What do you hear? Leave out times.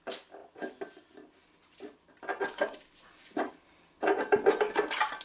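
Scattered knocks.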